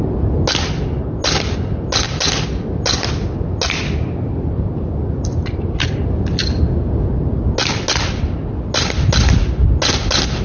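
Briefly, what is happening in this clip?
Sig Sauer Air P320 X-Carry 4.5 mm CO2 blowback BB pistol firing more than a dozen sharp pops in quick strings, with gusting wind on the microphone. A short high beep sounds just before the first shot.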